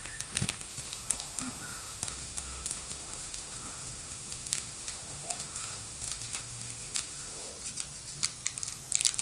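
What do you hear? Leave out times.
Long acrylic fingernails tapping quickly on a small round hard object: a fast, irregular run of faint clicks.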